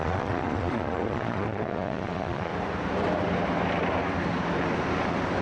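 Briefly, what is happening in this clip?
Steady road traffic noise, with the hum of passing engines rising and fading.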